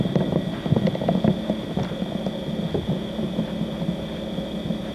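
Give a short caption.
A steady hum with hiss under it, and scattered faint clicks and knocks.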